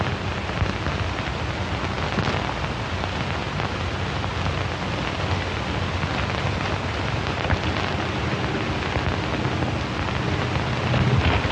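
Steady hiss with scattered, irregular crackles and pops: surface noise of a worn mid-1940s film soundtrack.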